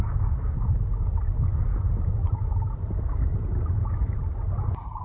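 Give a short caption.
Muffled rushing and rumbling of river current heard through a camera held underwater.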